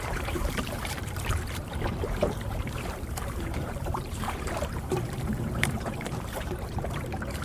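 Water splashing and trickling along the hull of a small wooden sailing yawl under way in a light chop: a steady wash broken by many small, irregular splashes.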